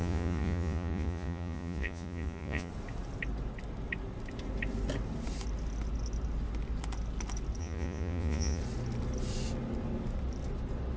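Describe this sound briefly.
Suzuki Jimny Sierra driving along a road, a steady low engine and road rumble.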